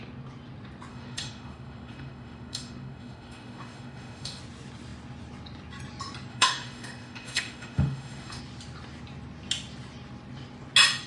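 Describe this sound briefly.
Fork and knife clinking against a dinner plate during a meal: a scattering of sharp clicks.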